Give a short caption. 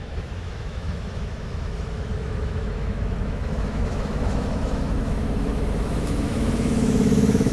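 Class 37 diesel locomotive (37418) moving a train past the platform with a steady rumble of wheels and engine.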